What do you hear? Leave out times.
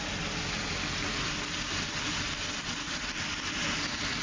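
Marinated chicken pieces frying in hot oil in an aluminium wok.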